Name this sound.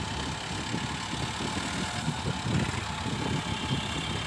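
tractor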